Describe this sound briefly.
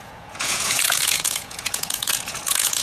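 Plastic pearl beads poured from a crinkling plastic bag into a tub of clear slime: quick runs of light clicks and crinkles, in about four spells with short pauses between.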